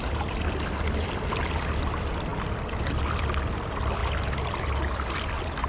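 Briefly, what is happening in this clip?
Steady rushing of a fast-flowing river's current along the bank, with a low rumble underneath.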